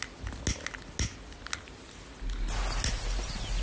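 A handful of sharp, separate clicks at uneven intervals, with a low rumble coming in about two and a half seconds in.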